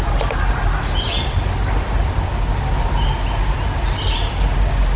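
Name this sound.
animal call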